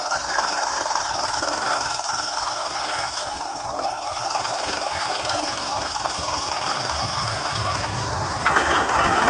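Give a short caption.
A heavy truck's diesel engine running steadily at idle.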